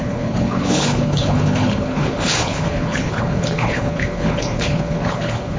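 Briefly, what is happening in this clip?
A person slurping cold naengmyeon noodles off chopsticks in several short slurps, with chewing in between, over a faint steady hum.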